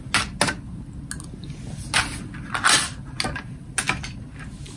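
Metal spoon clicking and scraping against a plastic yogurt pot in a series of short, separate clicks, the loudest about three seconds in.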